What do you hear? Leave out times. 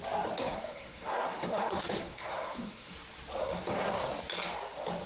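Metal spatula stirring and scraping malunggay leaves in coconut milk around a frying pan, with irregular clacks against the pan over a sizzle, as the coconut milk is cooked down to draw out its oil.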